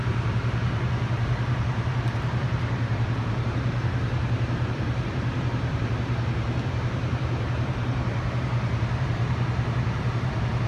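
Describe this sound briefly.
Steady flight-deck noise of a jet airliner cruising at high altitude: an even rush of air with a constant low hum underneath.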